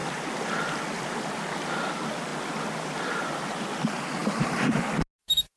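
A stream rushing steadily, with a few light knocks about four seconds in. The sound then cuts off suddenly, and a few very short, loud bursts of noise follow near the end.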